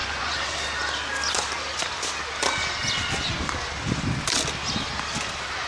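Tennis balls struck and bouncing on a clay court: four sharp knocks a second or two apart, the loudest about four and a half seconds in.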